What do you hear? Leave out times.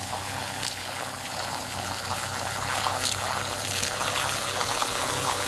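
Redmax two-stroke string trimmer running and cutting grass, its engine speed rising and falling as the throttle is worked.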